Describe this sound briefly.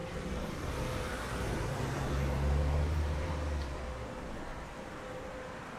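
Road traffic: several cars pass one after another, each swelling and fading, over a steady background of street noise with a faint steady hum.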